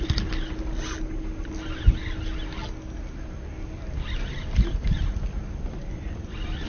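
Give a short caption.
Water sloshing against a kayak hull, with scattered clicks and handling noises from the rod and spinning reel while a hooked fish is being played.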